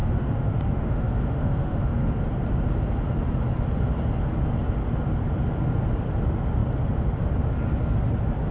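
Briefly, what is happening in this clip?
Steady running noise of an E7-series Shinkansen heard from inside the passenger car.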